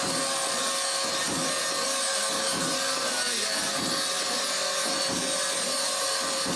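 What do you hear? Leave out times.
Handheld angle grinder grinding metal and throwing sparks: a steady harsh rasp with a constant whine.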